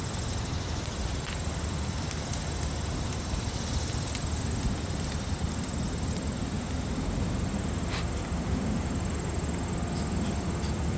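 Steady outdoor background noise, with scattered light clicks of footsteps from people walking on a paved path.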